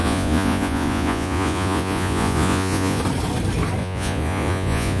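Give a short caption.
Steady, loud, low engine rumble with a hiss above it, keeping an even level throughout.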